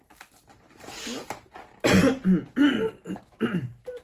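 A person coughing and clearing their throat in a few loud bursts, starting about one and a half seconds in.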